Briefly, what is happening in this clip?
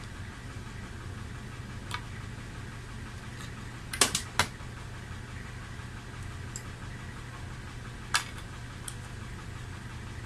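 Sharp clicks from small diagonal cutters trimming component leads on a gauge circuit board.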